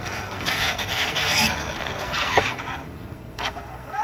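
Electric ride-on toy motorbike's motor whirring in short spurts, its pitch rising and falling as the throttle is pressed and let go. The motor sounds weak, in keeping with a battery running low.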